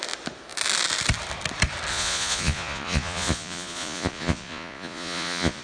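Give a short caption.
Aerial firework shells bursting in rapid succession: sharp bangs over a continuous crackling hiss.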